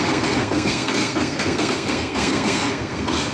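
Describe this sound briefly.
Passenger train running along the track, its wheels clattering in a dense, continuous rattle over the rails, heard loud through an open carriage doorway.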